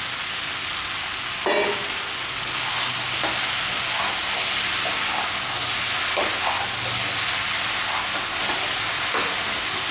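Pork trotters, onion and freshly added tomatoes sizzling and frying in hot oil in a wok as they are stirred, a steady hiss with a few faint scrapes. A brief louder knock comes about one and a half seconds in.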